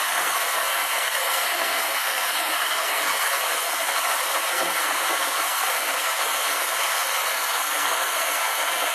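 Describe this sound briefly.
A run of sharp clicks.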